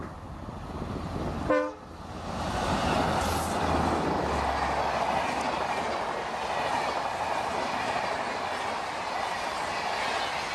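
An EMD WDP4 diesel locomotive on an express passenger train gives one short horn blast about one and a half seconds in. It then passes at speed with a deep engine rumble, followed by the steady rush and rattle of the coaches' wheels on the rails.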